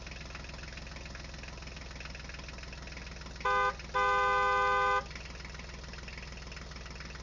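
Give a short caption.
A truck engine runs with a steady low drone.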